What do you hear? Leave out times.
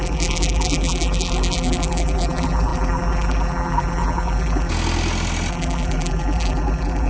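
JCB backhoe loader's diesel engine running steadily as the loader works through brush, with a couple of short sharp clanks along the way.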